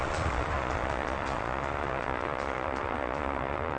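Twin rear-mounted jet engines of a Gulfstream business jet running at high power in reverse thrust on the landing rollout: a loud, steady rush of jet noise.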